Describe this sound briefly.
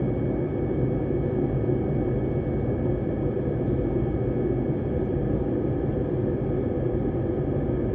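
Jet airliner cabin noise in flight: a steady, loud engine and airflow drone heard from inside the cabin.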